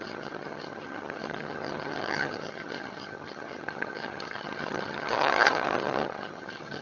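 Wind rushing over an action camera's microphone during paraglider flight, steady, with a louder gust about five and a half seconds in.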